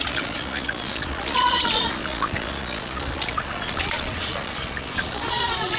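Goats bleating faintly, a short call about one and a half seconds in and a longer wavering one near the end, over scattered small ticks and crackles of dry soil clods being broken up by hand.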